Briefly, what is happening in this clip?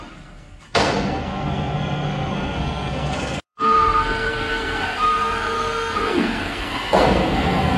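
JLG boom lift running as it moves its basket.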